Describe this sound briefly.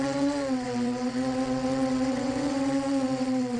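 HK Scarab 360 multirotor's motors and propellers whining steadily, heard from the onboard camera. The pitch wavers up and down with throttle.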